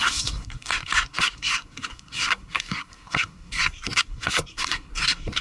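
Chef's knife chopping pineapple into chunks on a plastic cutting board: a quick, irregular run of sharp knocks of the blade on the board, about three a second.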